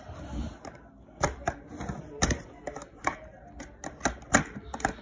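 A string of irregular sharp clicks and knocks from hard plastic toy playset pieces being handled and fitted together.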